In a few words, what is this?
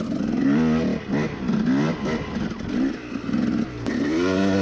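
dirt bike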